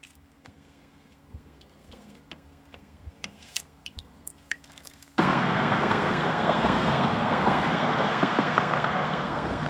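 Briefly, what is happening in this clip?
A road vehicle passing close by.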